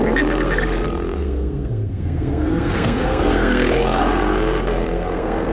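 Ford Mustang engine revving and accelerating past, its exhaust note sweeping up and down in pitch several times.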